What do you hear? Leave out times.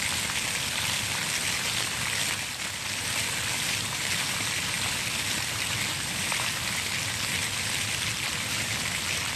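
Rows of fountain jets spraying up from the paving and splashing back onto wet stone, a steady hiss of falling water.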